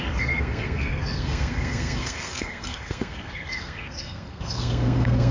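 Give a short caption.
Outdoor ambience with small birds chirping over a light hiss.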